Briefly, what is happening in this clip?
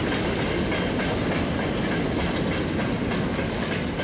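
Steam locomotive whistle.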